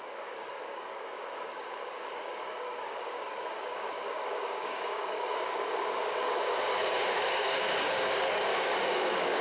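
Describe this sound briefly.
PKP EN57 electric multiple unit passing on the main line.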